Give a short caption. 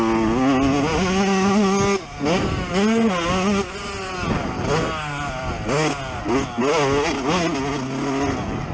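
2019 Yamaha YZ125's two-stroke single-cylinder engine under hard riding, revving up and shutting off again and again, its pitch climbing and dropping many times over.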